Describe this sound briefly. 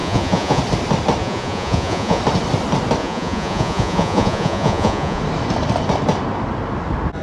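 A Great Western Railway Hitachi Intercity Express Train passing, its wheels clattering over the rail joints in dense, rapid clicks.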